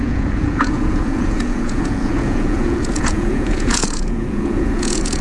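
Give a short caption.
Wind rushing over the camera microphone with road rumble while riding along pavement, as a steady loud rumble and hiss. A few short sharp clicks and rattles come through now and then.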